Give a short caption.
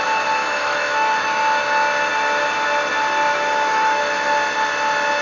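Small electric motor whining steadily as it powers a panel van's rear door upward.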